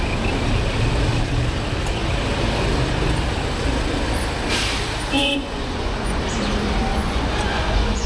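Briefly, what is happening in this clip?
Dense street traffic: engines of jeepneys and motorcycles running close alongside, over a steady low rumble.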